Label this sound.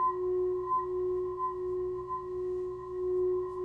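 singing bowl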